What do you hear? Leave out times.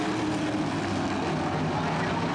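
A pack of street stock race cars racing on a dirt oval, their V8 engines loud and continuous, the engine pitch rising and falling as the cars lap the track.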